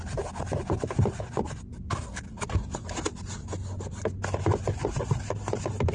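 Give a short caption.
A detailing brush scrubs a plastic car door panel and door pocket that are wet with cleaner, in quick, irregular rubbing strokes.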